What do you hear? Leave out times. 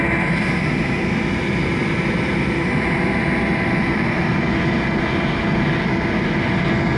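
A bee vacuum's motor running steadily with a whine, its hose sucking bees out of an opened wall cavity.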